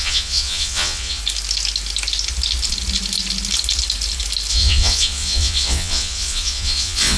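Potato noodles and cornflake-coated sausages sizzling and crackling in hot oil in a frying pan, with a few short knocks near the middle and near the end.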